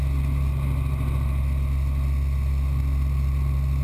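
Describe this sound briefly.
Helicopter in flight: the steady low drone of its rotor and engine, even in level throughout.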